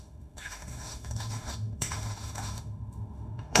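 A spoon scraping and stirring cinnamon sugar in a small bowl, with a sharp click about halfway through.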